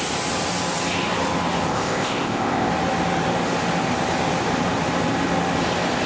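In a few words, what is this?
CNC lathe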